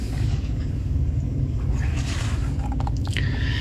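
A page of a hardcover picture book being turned by hand: a soft, brief paper rustle about two seconds in and a few faint ticks shortly after, over a steady low hum.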